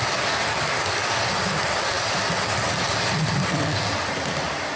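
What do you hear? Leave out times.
OO gauge model train, a steam locomotive and a rake of coaches, running along the layout's track.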